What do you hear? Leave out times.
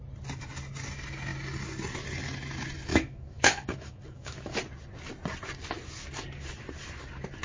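Hand packing work on a plant basket and its cardboard lid: scattered snips, clicks and rustles.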